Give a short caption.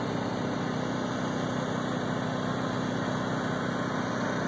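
Steady engine hum of parked food trucks running their on-board motors.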